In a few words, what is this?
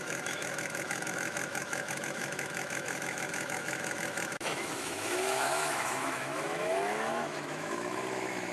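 car engine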